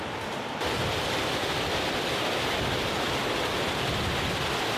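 Ocean surf breaking on a rocky shore, a steady wash of noise with strong wind rumbling on the microphone; it gets louder and fuller about a second in.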